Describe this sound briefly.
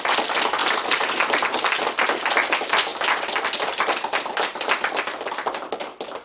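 Audience applauding.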